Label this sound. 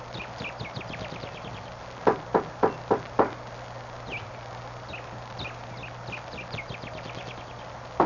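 knocking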